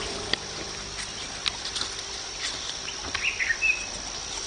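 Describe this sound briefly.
Evening insects, crickets or similar, keeping up a steady high-pitched drone, with a few short chirps and scattered faint clicks over it.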